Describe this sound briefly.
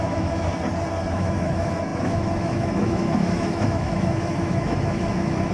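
Converted electric auto-rickshaw with a 48 V 800 W motor and shaft drive, running along a rough street as heard from inside the cabin: a steady motor whine over a rumbling, rattling ride.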